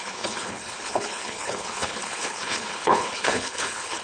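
Wooden spatula stirring and mashing cooked tapioca masala in a pan: soft scrapes and scattered short knocks of wood against the pan, the loudest knock about three seconds in, followed by a few quicker ones.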